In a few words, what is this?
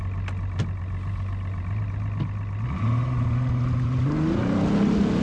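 outboard motor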